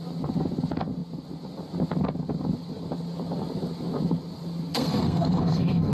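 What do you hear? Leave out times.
Shock wave from the Tavurvur stratovolcano's explosive eruption reaching the boat.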